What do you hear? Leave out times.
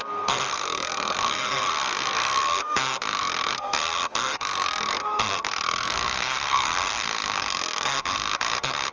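A CNC engraving tool cutting a dotted star pattern into aluminium bar.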